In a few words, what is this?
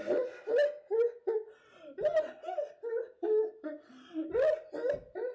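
laughter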